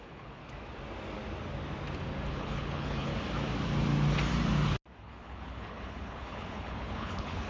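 Road traffic noise, heard as two edited clips that each fade in. A low hum swells to the loudest point about three and a half to four and a half seconds in, then cuts off suddenly.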